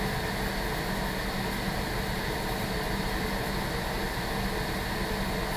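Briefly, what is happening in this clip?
Building ventilation running.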